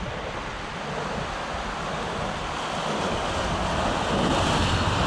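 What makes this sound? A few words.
ocean surf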